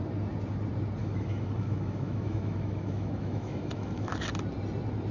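Steady low hum of a supermarket's open refrigerated display cases, with a short rustle about four seconds in.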